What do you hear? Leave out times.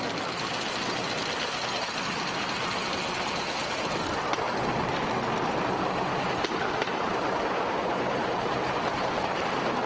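Bamboo train (norry) running along the rails: its small motor and the wheels make a steady, loud rattling din, with an occasional sharp clack from the wheels striking the track.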